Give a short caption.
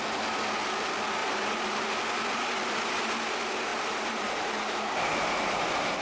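Electric commuter train of the JR Yamanote Line pulling away along the platform, its motor whine rising in pitch as it accelerates, over a continuous rumble of wheels on rail.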